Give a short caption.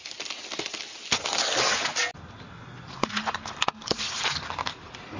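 A car tyre rolling slowly over objects on asphalt and crushing them: crunching and crackling with many sharp cracks and pops, in several separate runs.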